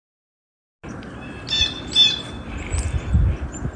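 After a second of silence, faint outdoor background comes in. A small bird chirps twice in quick short phrases, about half a second apart, with a faint low rumble underneath later on.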